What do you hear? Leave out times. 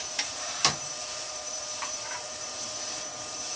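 Powermatic wood lathe running with a large log spinning on it, its motor giving a steady whine. A few sharp knocks come through.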